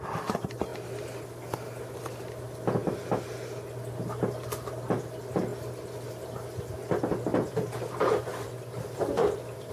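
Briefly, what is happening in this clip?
Steady low hum and water trickling from an aquarium's hang-on-back filter, broken by a series of handling knocks and clicks.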